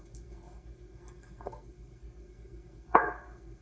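A six-sided die being rolled: a few faint handling clicks, then one sharp knock about three seconds in, with a short ring after it.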